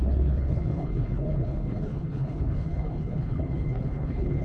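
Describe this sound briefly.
A tram running along its line, heard from inside.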